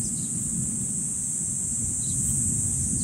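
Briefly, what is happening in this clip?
Outdoor summer ambience: a steady, high-pitched insect drone throughout.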